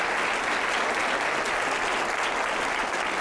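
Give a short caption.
Audience applauding steadily, many hands clapping together.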